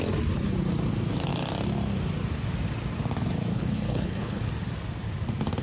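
City street traffic with a motor scooter's small engine running close by: a steady low engine rumble.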